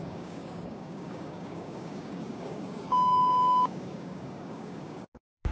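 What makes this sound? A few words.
censor bleep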